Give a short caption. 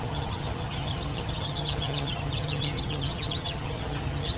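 Telephone ringback tone through a smartphone held to the ear.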